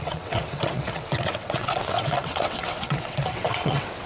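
A stirring utensil mixing flour into cupcake batter in a mixing bowl, knocking and scraping against the bowl in a steady run of irregular clicks, the sharpest about four seconds in.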